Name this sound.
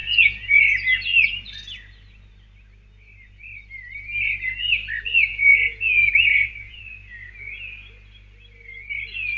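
bird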